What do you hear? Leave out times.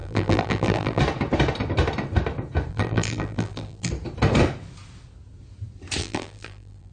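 Metal parts of a 4-inch angle grinder's gear head and armature being handled and set down on a steel workbench.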